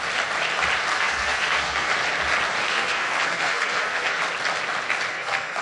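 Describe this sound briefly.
Audience applauding.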